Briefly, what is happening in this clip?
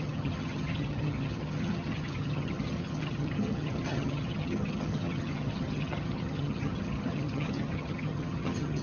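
Starch-coated firm tofu deep-frying in a wok of oil: a dense, steady crackling sizzle, with a few sharp clicks.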